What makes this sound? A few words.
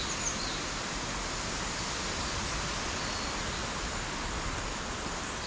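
woodland ambience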